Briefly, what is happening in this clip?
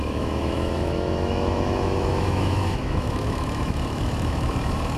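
Yamaha XT500's single-cylinder four-stroke engine under way.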